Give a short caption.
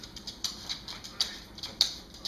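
A small dog's claws clicking and scrabbling on a hardwood floor in quick, irregular bunches of taps as it wiggles and shuffles its itchy rear.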